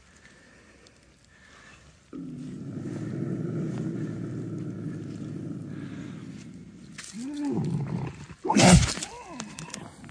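Bobcat held in a rubber-jawed foothold trap, growling low and steadily from about two seconds in, then a rising-and-falling yowl and a sudden loud burst of noise as it lunges at the camera. It is the sound of a trapped, defensive cat.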